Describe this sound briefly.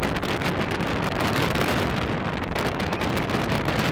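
Wind buffeting the microphone in a steady, loud rush that is heaviest in the low end.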